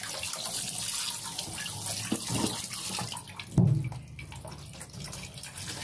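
Kitchen tap running into a plastic bowl of raw pork pieces in a stainless steel sink while hands rub the meat in the water. The running water stops a little past halfway. A thump about three and a half seconds in is followed by quieter splashing as the meat is worked in the bowl.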